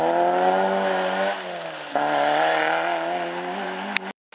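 Rally car's engine at high revs as it accelerates away, the pitch climbing, then dropping and surging again about two seconds in as it changes gear. The sound cuts off abruptly near the end.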